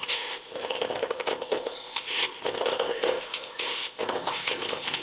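Scissors snipping through a folded sheet of lined paper, a series of irregular sharp cuts with the paper rustling as it is turned.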